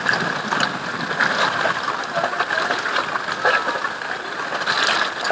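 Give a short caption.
Water lapping and splashing close by: small irregular splashes and ticks over a steady hiss.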